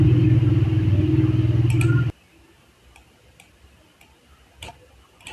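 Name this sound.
mouse click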